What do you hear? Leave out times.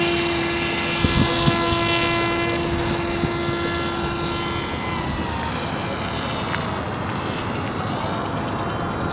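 RC model autogyro's motor and propeller whining as it spools up and flies.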